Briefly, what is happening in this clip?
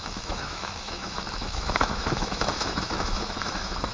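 Mountain bike riding down a dirt forest trail: tyres rolling over dirt and leaf litter, with frequent knocks and rattles from the bike over bumps.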